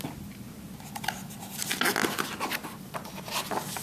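Pages of a picture book being turned and handled: scattered paper rustles and soft taps, the loudest about two seconds in.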